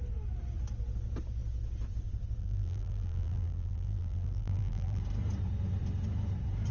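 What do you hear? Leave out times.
Off-road vehicle's engine running steadily as it drives slowly along a rough, muddy dirt trail, heard from inside the cab, with clicks and rattles from the bumpy ground.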